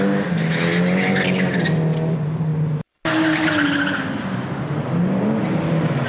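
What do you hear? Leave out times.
Cars drifting: engines revving up and down over long, repeated tyre squeals that swoop in pitch as the tyres slide.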